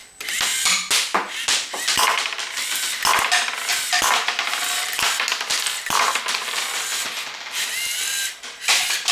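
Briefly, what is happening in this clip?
Lego Mindstorms NXT 2.0 Shooterbot's servo motors whirring in short runs as it drives and turns on its treads, with a string of sharp clicks and knocks as it fires plastic balls.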